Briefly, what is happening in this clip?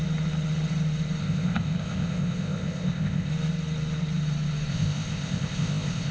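Engine and pusher propeller of a Polaris flying boat, a microlight trike with an inflatable hull, droning steadily in flight, its pitch shifting slightly a couple of times.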